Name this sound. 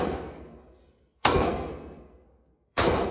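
pistol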